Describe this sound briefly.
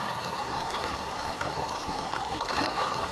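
A road bicycle rolling on asphalt: steady tyre and wind noise with light mechanical rattling and clicking, and a couple of sharper clicks.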